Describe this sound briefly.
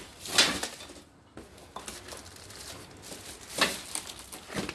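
Hands unpacking a flat-pack steel shelf unit: plastic wrap crinkling, cardboard packing pieces rustling and scraping, and the metal panels knocking and clinking now and then.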